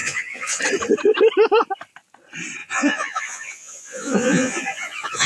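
Wordless human vocal sounds in short pitched bursts, repeated several times, with no words spoken, over a faint high hiss.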